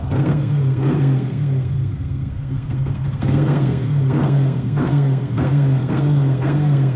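Tuned motorcycle engine on a dyno, blipped up and down in quick revs about once or twice a second over a steady running hum.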